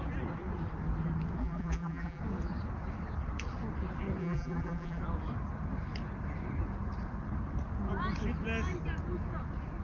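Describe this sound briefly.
Distant shouts and calls of players and spectators on an open football pitch over a low steady rumble, with a few sharp knocks.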